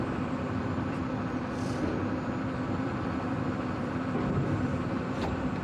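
John Deere 345G excavator running, its diesel engine and hydraulics working steadily while the controls are tried out after the pilot control hoses were re-plumbed. A steady hum over the engine noise stops about four and a half seconds in.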